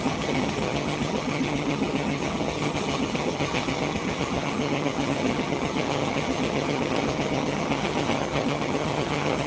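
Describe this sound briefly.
A passenger train running at speed, heard from an open coach door, with the steady rush and clatter of its wheels on the rails. A train on the next track passes close alongside in the opposite direction, adding to the noise.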